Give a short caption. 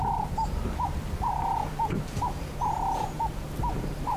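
Bush ambience of bird calls.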